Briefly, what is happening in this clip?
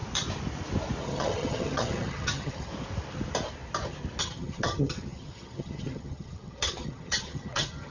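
Metal spatula clanking and scraping against a wok as rice is stir-fried.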